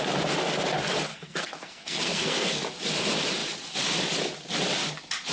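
Polystyrene packing peanuts rustling in a cardboard box as a hand pushes them down around a bubble-wrapped item, in a run of short rustles.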